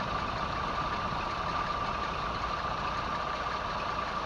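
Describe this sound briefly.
Boat's inboard engine idling steadily, with a constant high whine over the low running noise.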